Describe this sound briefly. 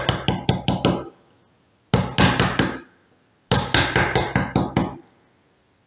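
Wooden mallet striking a bench chisel to chop out a hand-cut wood joint.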